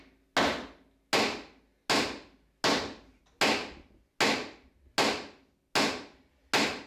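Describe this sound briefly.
Sledgehammer blows driving a metal bolt down into stacked wooden planks.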